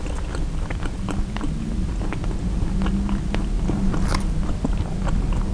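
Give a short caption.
Close-miked chewing and biting of a turkey sausage, egg and cheese bagel sandwich, with many small mouth clicks throughout.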